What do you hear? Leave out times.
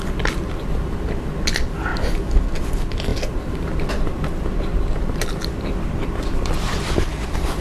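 A person eating cream cake close to a lapel microphone: chewing and mouth sounds with many short clicks.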